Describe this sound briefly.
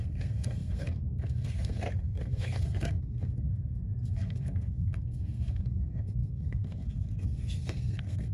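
Paper pages of a LEGO instruction booklet being flipped and riffled by hand: a string of irregular papery flicks and rustles, over a low steady hum.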